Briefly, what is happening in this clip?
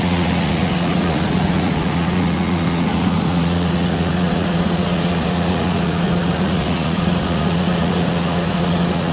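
Light single-engine airplane's piston engine and propeller running steadily in flight, heard from inside the cockpit: a constant low hum under an even rush of noise, with no change in power.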